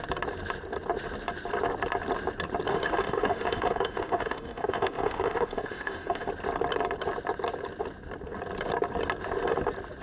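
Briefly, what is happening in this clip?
Sailing yacht heeled and under way.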